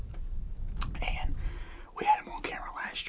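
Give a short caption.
A man whispering, with a low rumble coming and going beneath it.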